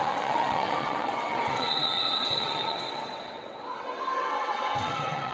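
Echoing sports-hall noise during a youth volleyball match: the hum of voices around the court, a high tone held for over a second about one and a half seconds in, and a thump from play near the end.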